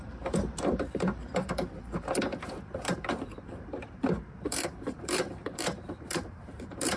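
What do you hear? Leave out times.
Hand ratchet wrench clicking in short spurts as it turns a bolt on a new hood hinge.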